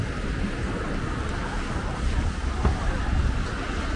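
Wind buffeting the microphone, a steady low rumble, with faint voices of people nearby and a brief tick near the end.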